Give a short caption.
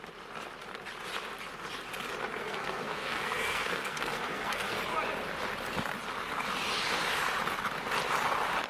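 Ice hockey play on an outdoor rink.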